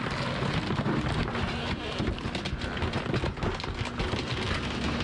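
Heavy truck engine running, a loud steady rumble with a hiss over it.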